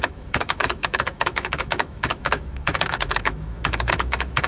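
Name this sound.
typing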